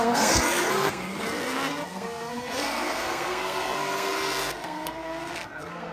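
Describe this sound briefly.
Drift cars' engines revving up and down hard through slides, with tyres skidding and squealing. The sound breaks off abruptly a few times.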